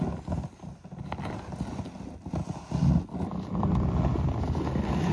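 Loaded plastic gear sled dragged by its rope over a snowbank and down onto packed snow and ice, its hull scraping and knocking in uneven thuds, with boots crunching in the snow.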